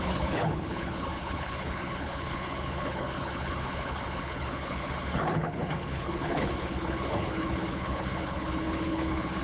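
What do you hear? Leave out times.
John Deere 331G compact track loader's 91 hp Yanmar diesel running steadily while the hydraulics raise and lower the lift arms and bucket. A steady whine rises in stretches over the engine, and a handful of sharp knocks come through.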